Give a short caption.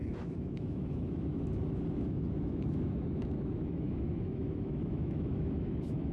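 Steady, loud cabin noise of a jet airliner in flight during descent: engine and airflow noise heard from inside the cabin, with a few faint clicks.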